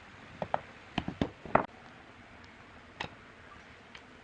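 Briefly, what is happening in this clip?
A wooden mallet knocks wooden slats into the slots of a wooden frame.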